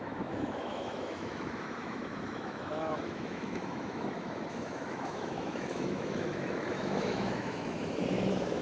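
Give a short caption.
Heavy construction equipment engines running across the work site, a steady noisy drone that grows louder through the clip.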